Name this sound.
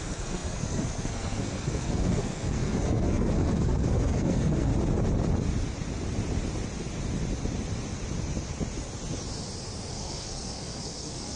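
river weir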